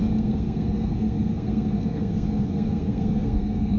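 Motorised rotisserie spit turning a whole goat carcass: a steady mechanical hum over a low rumble.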